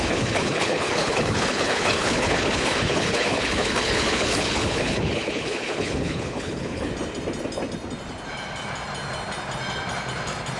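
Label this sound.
steam train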